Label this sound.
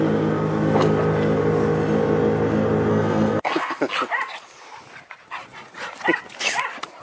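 engine, dog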